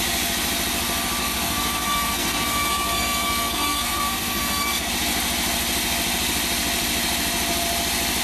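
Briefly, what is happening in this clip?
Large vertical band saw running steadily while a slab of wangkal wood is fed through it, a dense mechanical noise over a low hum.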